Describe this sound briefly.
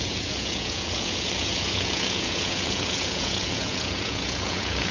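Racing engines running at an oval track, a steady engine drone with no single pass standing out.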